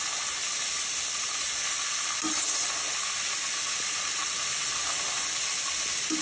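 Mint paste sizzling steadily in an aluminium pressure-cooker pot as cooked rice is spooned in, with three sharp knocks of the spoon against the pot, the loudest about two seconds in.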